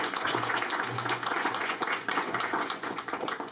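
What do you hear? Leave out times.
Audience applauding in a banquet room.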